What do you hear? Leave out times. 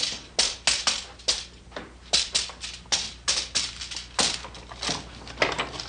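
Repeated knocking on a wooden door: quick series of sharp raps, stopping and starting again and again.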